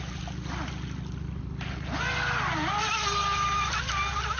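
Proboat Recoil 17's brushless electric motor whining as the RC boat is driven: the pitch rises and falls with the throttle early on, then settles into a steady high whine from about halfway as the boat runs at speed through a turn. A steady low rumble runs underneath.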